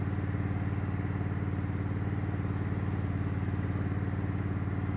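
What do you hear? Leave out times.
Craftsman garden tractor engine running steadily at a constant speed while the tractor drives along, with no change in pitch or level.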